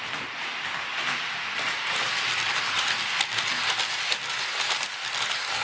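00 gauge model train running on the track: a steady rushing of wheels on rail that grows louder, with many sharp clicks over rail joints in the second half.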